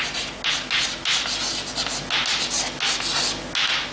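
Chalk writing on a blackboard: a run of short scratching strokes and sharp taps.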